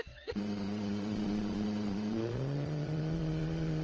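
An engine running with a steady drone, then revving up to a higher pitch about two seconds in and holding there.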